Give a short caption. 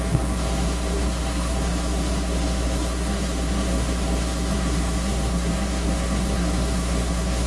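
Steady electrical mains hum through the sound system.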